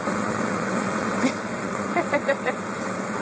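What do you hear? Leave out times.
Steady mechanical drone with a low hum from the airport cargo-loading machinery.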